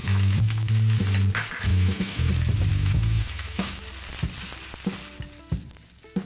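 Sliced onions sizzling in hot ghee in a non-stick frying pan, stirred with a wooden spatula that scrapes and taps against the pan. The sizzle dies down about five and a half seconds in.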